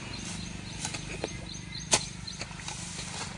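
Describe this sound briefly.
Long-handled hoe striking wet, clumpy field soil: a few sharp single strikes.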